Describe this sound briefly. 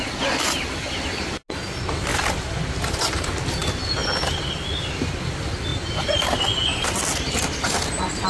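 Cabbage heads being handled and set into a woven plastic basket: scattered short thumps and leaf rustles. Small birds chirp now and then in the background.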